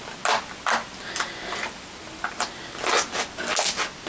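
Soft, jiggly bead-filled slime being squeezed and stretched in the hands, giving sharp pops at uneven intervals, about eight in a few seconds.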